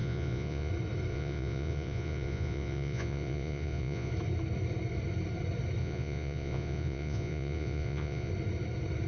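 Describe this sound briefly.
Gas burner firing into a small furnace: a steady rushing flame noise with a strong low rumble, with a few faint ticks.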